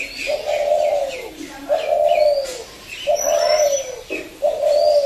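Dove cooing: four long coos about a second and a half apart, each holding its pitch and then dropping off at the end. Small birds chirp high above them.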